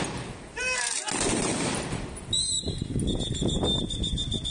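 Commando drill demonstration. About a second in, the squad gives a loud shout with a falling pitch, then dense crackling bursts follow. From about two and a half seconds a long, high, steady whistle blast sounds over quick stamping and ticking.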